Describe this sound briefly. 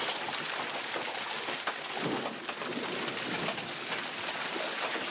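Heavy rain mixed with hail pouring down on pavement and plants, a dense hiss full of sharp ticks from hailstones striking.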